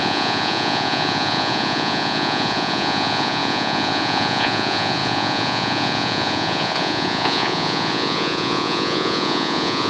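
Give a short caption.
Diesel engines of a Komatsu excavator and a crawler bulldozer running steadily under load as they shift a large log.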